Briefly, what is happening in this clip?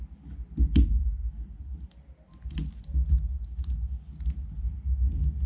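Drafting-table handling noise while inking: low, uneven thumps and rumble as hands and pens work on the table, carried straight into the camera clamped to it, with several sharp clicks of Micron pen caps and pens being handled.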